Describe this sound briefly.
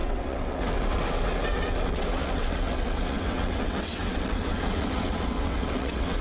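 Freight train cars rolling past at close range.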